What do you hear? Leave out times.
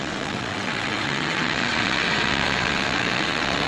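Massey Ferguson 385 tractor's four-cylinder diesel engine running steadily under load, driving a wheat thresher through its PTO shaft, over the thresher's steady rush of straw and chaff.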